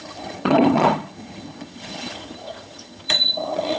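A clear plastic storage-box lid being lowered and set onto the box, with a short plastic clatter about a second in. Near the end there is a sharp click with a brief high beep.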